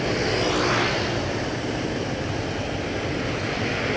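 Motorcycle engine running and road noise while riding in heavy traffic, heard through an action camera's external microphone, with a brief swell about a second in.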